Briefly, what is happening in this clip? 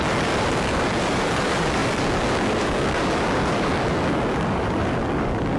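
Steady rush of wind noise over the onboard camera's microphone on a Ranger 2000 RC plane in flight.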